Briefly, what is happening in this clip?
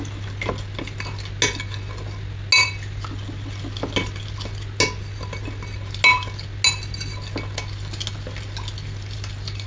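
Spoon or fork clinking against a bowl as flour batter for banana fritters is stirred, in scattered single clinks.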